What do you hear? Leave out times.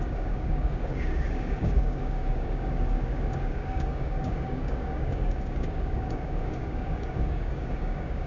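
Steady engine and road noise of a 1-ton truck cruising at highway speed.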